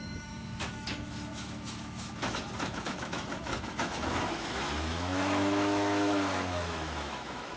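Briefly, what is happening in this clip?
Conmach BlockKing-09MS hydraulic block-making machine running a production cycle: a steady machine hum with clanks and knocks of the mould and press.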